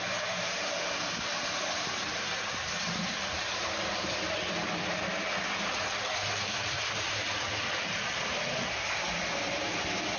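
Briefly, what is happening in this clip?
Jouef model of the 231 K steam locomotive running along the layout's track with a steady mechanical running noise.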